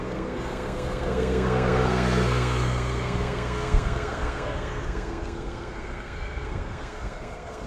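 A motor vehicle's engine hum swells to its loudest about one and a half to two and a half seconds in and then fades as it passes, over steady road and wind noise from riding along the street.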